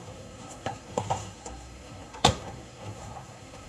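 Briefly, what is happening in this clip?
Scattered small clicks and taps from fingers handling the wiring connectors and circuit boards inside an opened Tascam mixing console.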